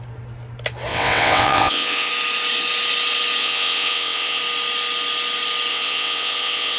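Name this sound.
hair dryer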